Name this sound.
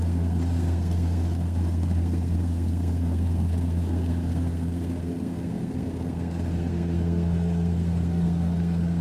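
combine harvester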